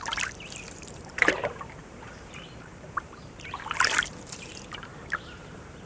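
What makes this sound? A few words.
water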